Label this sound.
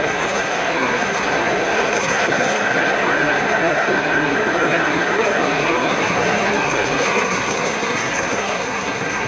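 train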